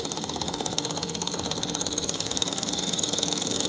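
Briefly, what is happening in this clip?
Small hot-air Stirling engine running steadily.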